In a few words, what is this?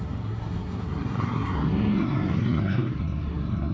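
outboard motor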